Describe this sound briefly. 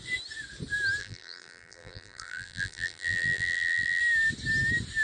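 Whistling: one clear tone held for long stretches, wavering and stepping in pitch.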